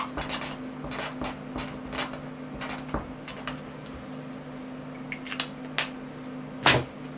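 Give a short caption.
A steady low electrical hum runs under scattered small clicks and scrapes.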